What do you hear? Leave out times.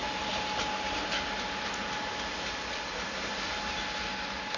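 ČD class 460 'Tornádo' electric multiple unit pulling away and receding, gradually fading. A steady electric whine sits over the rumble of its running gear, with wheels clicking over rail joints and points.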